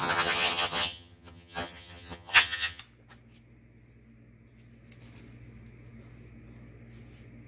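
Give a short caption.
A tarot deck being shuffled by hand in three short bouts.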